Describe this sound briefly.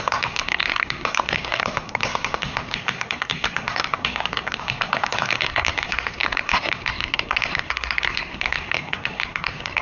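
Continuous typing on an EPOMAKER Galaxy80 full-aluminium mechanical keyboard with PBT keycaps.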